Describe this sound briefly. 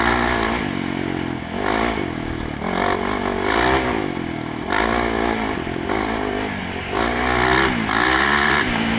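ATV engine running hard on a rough dirt trail, its pitch rising and falling with throttle and gear changes, over the rattle and clatter of the machine bouncing.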